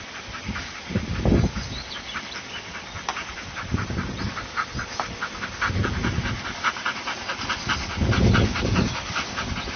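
Belgian Malinois panting fast and regularly while heeling, with intermittent low rumbling bursts.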